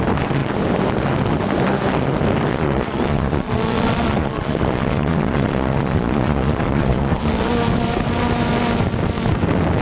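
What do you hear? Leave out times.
DJI Phantom 2 quadcopter's electric motors and propellers whirring, picked up by the GoPro mounted on it: a steady multi-tone hum whose pitch shifts now and then as the drone manoeuvres, mixed with wind rushing over the microphone.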